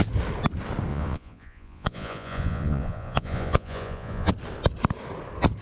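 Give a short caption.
Shotgun fire on a driven duck shoot: a rapid, irregular scatter of shots near and far, the loudest with a ringing tail, while ducks call overhead.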